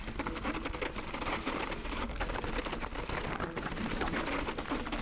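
Mountain bike clattering down a steep, rough, technical trail: a dense, rapid run of knocks and rattles as the tyres, chain and frame hammer over roots and rocks.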